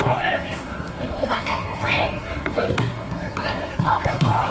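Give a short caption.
Children's voices shouting and calling out on a football pitch, with several sharp thuds of the ball being kicked.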